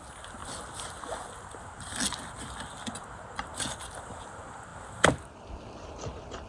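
A raw goose being cut apart with a large kitchen knife on a wooden board: soft cutting and handling noises with scattered small clicks, and one sharp knock a little after four and a half seconds in.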